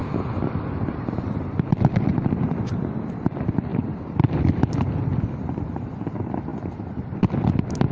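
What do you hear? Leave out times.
Aerial fireworks display going off without a pause: many bangs and crackles overlapping one another.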